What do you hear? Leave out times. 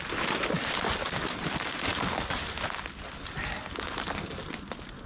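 Dry bramble stems and bare twigs crackling and rustling as someone pushes through a dense thicket on foot.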